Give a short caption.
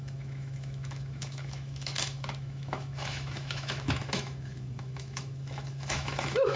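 Tape and kraft-paper wrapping being peeled off a paper notebook by hand: scattered soft rustles, crinkles and light clicks.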